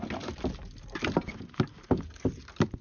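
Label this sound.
prawn handling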